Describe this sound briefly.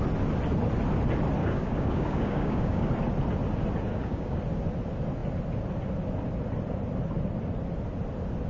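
Sound installation's soundtrack.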